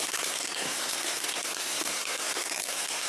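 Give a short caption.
Steady rain falling, a constant hiss with many sharp drop ticks pattering through it.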